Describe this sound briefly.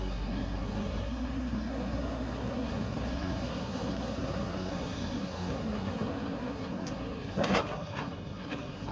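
Hyundai 220 crawler excavator's diesel engine running steadily as the machine digs, with repeated clanks and knocks of the steel bucket against rock and stones.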